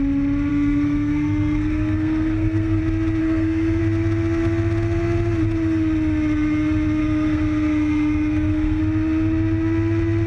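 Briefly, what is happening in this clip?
Sport motorcycle engine at high revs heard from a camera mounted on the bike, over wind rush on the microphone.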